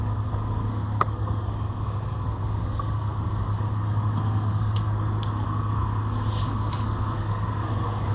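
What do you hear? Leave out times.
A steady low mechanical hum, with a few faint clicks as gloved hands pick thorns out of a knobby fat-bike tyre.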